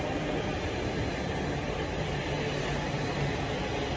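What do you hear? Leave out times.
Long freight train of intermodal container wagons rolling steadily past on the rails.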